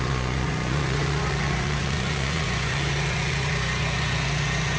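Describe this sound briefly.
DS13000E 13,000-watt portable generator engine running steadily at a constant speed.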